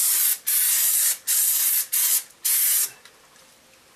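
Aerosol can of Rust-Oleum rubberized spray undercoating being sprayed onto a truck's frame in short hissing bursts, about six in quick succession. A pause of about a second follows, then one more burst near the end.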